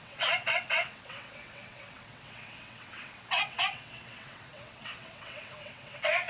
Frogs chirping, Insects sounds
Zoom H2n MS+ XY